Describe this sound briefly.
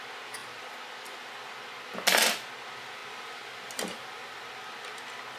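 Light clicks and ticks of small metal camera parts and hand tools being handled on a tabletop.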